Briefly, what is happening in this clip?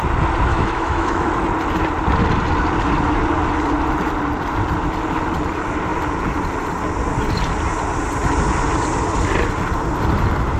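A moving vehicle: steady low rumble of road and wind noise with a faint steady hum over it.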